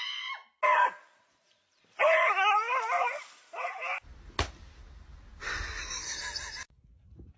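Animal calls: a drawn-out wavering cry, a short cry about half a second in, then a louder, longer wavering call. After that comes a single sharp click and a stretch of hiss.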